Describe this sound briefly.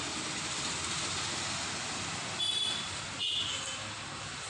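Steady road traffic rumble with three short, high vehicle horn toots.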